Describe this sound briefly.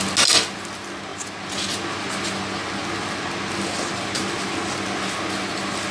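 Plastic scoop adding potting soil to a plant pot: a few light clicks.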